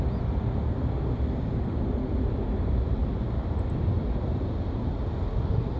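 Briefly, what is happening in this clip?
Jet engines of a Boeing 777-200 airliner on final approach with its gear down: a steady low rumble and roar.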